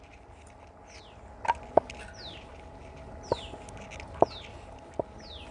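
A bird repeating a short, high falling whistle about five times, roughly once a second. A few sharp clinks of cooking utensils, louder than the bird, come between the calls.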